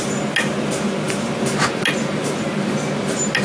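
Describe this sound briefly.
Light, irregular clicks and taps, about ten of them, from fly-tying tools and materials being handled at the vise, over a faint steady low hum.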